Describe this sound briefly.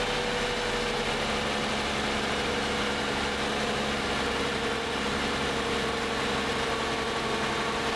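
2010 Toyota Camry's 3.5-litre V6 (2GR-FE) engine cold-started.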